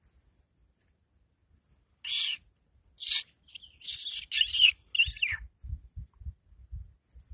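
Leopard frog giving distress screams while a garter snake holds it: four short, high, rasping cries in quick succession starting about one and a half seconds in, the third the longest.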